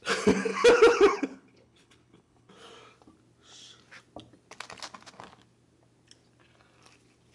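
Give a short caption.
Close-miked eating: loud breathing through the nose.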